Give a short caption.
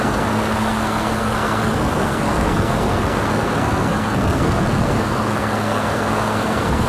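Electric motor and propeller of a Multiplex FunCub RC plane in flight, picked up by the onboard camera: a steady hum under loud wind rush, its pitch stepping up and down a little with the throttle.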